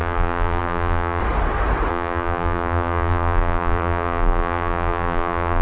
Neils Thompson Dr, Austin, TX, USA - Marsh by Mopac and 183
Olympus LS-P4 and LOM Usis, mounted in a tree. You can hear cicadas, grackles, water frogs, leaves in the wind, and marshlands, drowned out by the din of the nearby freeway intersection.